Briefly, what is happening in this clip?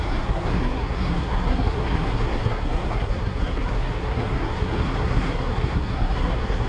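Steady wind rush over the microphone from a BMW R1150RT motorcycle cruising at highway speed, about 120 km/h, with its engine running underneath.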